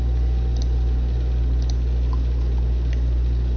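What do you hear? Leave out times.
Steady low electrical hum and hiss of a desk microphone's background noise, with a few faint computer-mouse clicks.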